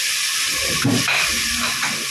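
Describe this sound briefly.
Chopped onion and garlic sizzling in hot oil in a nonstick pot, with a spatula scraping and knocking against the pan as they are stirred.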